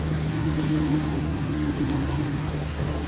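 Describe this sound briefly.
125 hp outboard jet motor on a flat-bottom riveted aluminium boat, running under power and heard from on board.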